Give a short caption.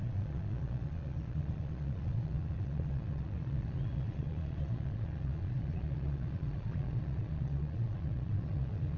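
Narrowboat engine running with a steady low rumble while wind gusts buffet the microphone.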